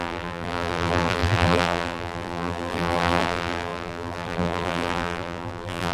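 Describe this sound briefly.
Surf washing onto a beach, with wind buffeting the microphone.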